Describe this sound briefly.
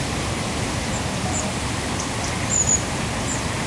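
A small bird calling in quick runs of very high, thin chirps, three or four notes at a time.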